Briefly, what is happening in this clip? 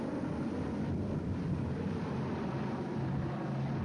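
Propellers of a twin-engine propeller aircraft flying low and droning steadily as two low hums over engine and air noise.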